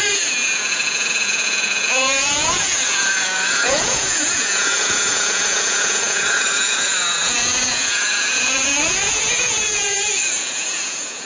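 Small nitro engine of a Traxxas Revo radio-controlled monster truck running at high revs. Its pitch rises and falls again and again as the throttle is worked. It gets quieter about ten and a half seconds in as the truck moves away.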